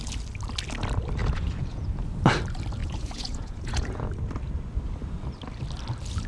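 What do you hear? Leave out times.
A small boat being rowed: oar strokes dipping and splashing in the water at an irregular pace.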